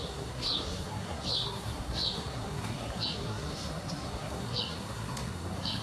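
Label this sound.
bird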